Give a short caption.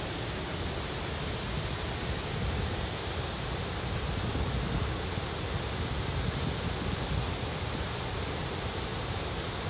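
Cameron Falls pouring into its pool, with the shallow creek below running over stones: a steady, even rush of falling and flowing water.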